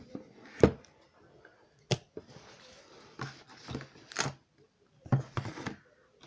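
Hands rummaging in a cardboard shoebox: paper or packaging rustling, with a few sharp clicks and knocks, the loudest about half a second in.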